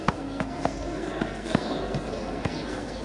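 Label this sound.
footsteps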